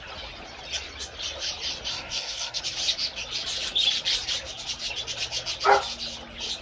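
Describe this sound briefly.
A mixed aviary flock of budgies, finches, lovebirds and cockatiels chirping continuously.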